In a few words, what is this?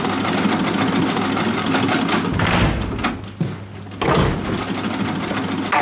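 sewing machine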